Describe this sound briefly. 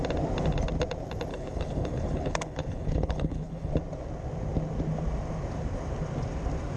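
Wind buffeting and low rumble on a handlebar-mounted camera while cycling.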